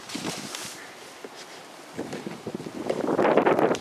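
Soft, irregular rustling and handling noise mixed with wind on the microphone, as fingers work at a padded vinyl door panel up close. It dips quieter in the middle and grows louder near the end.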